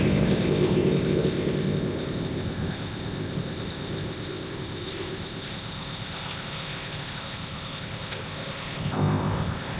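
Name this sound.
vehicle engine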